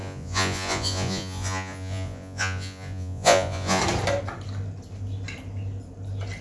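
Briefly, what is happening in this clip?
Metal spoons and utensils clinking and scraping against metal plates and a cooking pot, with irregular sharp clicks and knocks throughout.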